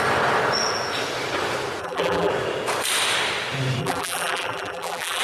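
Table tennis ball clicking in a large hall: five sharp single clicks, spaced irregularly about a second apart, each followed by a short echo.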